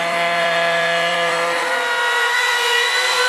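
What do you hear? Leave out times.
Woodworking shop sounds: a table saw running with steady tones.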